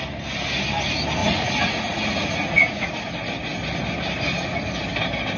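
Shantui SD22 crawler bulldozer's diesel engine running steadily as it pushes soil with its blade. A single short, sharp high-pitched sound about halfway through is the loudest moment.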